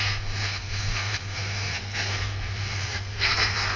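Homemade TIP31C transistor stereo amplifier playing audio from a phone through two bare woofers. It sounds noisy and pulsing, without a clear tune, over a steady low hum.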